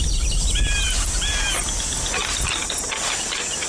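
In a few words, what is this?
bird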